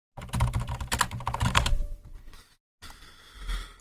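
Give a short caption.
Typing on a computer keyboard: quick runs of key clicks.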